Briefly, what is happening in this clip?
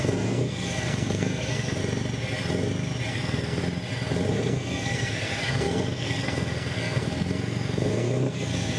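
Scania V8 diesel truck engine idling steadily, a deep even running.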